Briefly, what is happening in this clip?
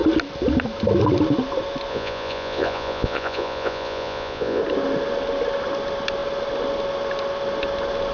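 Sound recorded underwater over a seagrass bed.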